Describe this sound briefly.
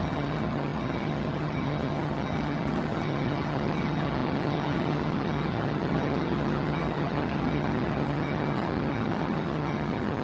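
Amtrak Capitol Corridor passenger train of bilevel cars rolling slowly on the tracks, a steady rumble throughout.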